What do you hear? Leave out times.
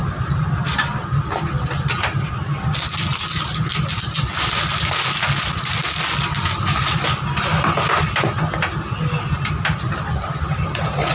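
Cardboard box and plastic packaging being handled and opened: scattered small clicks and rustles.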